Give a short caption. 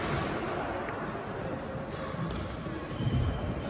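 Badminton rackets striking a shuttlecock in a rally, irregular sharp cracks with a short echo after each, along with footfalls and a few brief high squeaks of court shoes on the floor.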